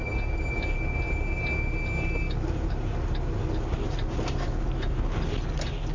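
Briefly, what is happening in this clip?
Semi-truck running at low town speed, heard from the cab: a steady low engine and road rumble.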